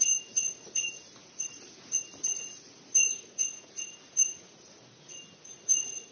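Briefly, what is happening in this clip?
Small metal bell clinking again and again at one fixed pitch, in quick irregular clusters, as feeding cattle move.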